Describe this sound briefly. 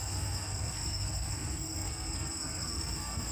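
A steady, high-pitched chorus of insects, two unbroken tones held throughout, over an uneven low rumble of wind on the microphone.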